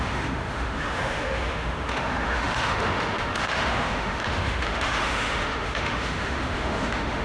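Hockey play in a rink: a steady scraping hiss of skates, with sharp clacks of sticks and puck a handful of times.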